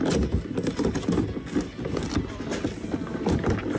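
Clear plastic seed-starting tray and humidity dome being handled and moved, giving scattered light knocks, clicks and rattles of hard plastic. One sharper knock comes just after the start and a few more near the end.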